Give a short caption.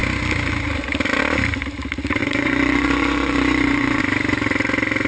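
ATV (quad) engine running on the move, its pitch rising and falling with the throttle.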